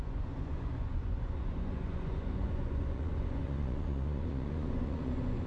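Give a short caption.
Grain semi truck's diesel engine running under way, its pitch rising and falling now and then.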